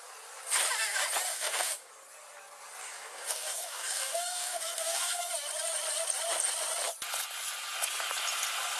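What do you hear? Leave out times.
Corded hammer drill boring out a steel ball-joint rivet, the sound sped up.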